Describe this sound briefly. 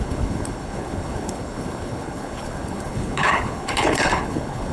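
Hands handling paper craft pieces and a plastic glue bottle on a tabletop. A few faint clicks come first.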